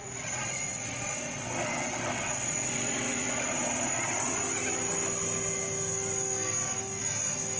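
Align T-Rex 500 electric RC helicopter in flight, a steady whine from its motor and rotor blades that grows louder around the middle as it comes closer. A thin, steady high-pitched tone runs underneath.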